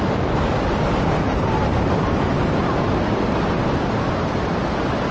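Ocean surf, a steady rushing wash of waves.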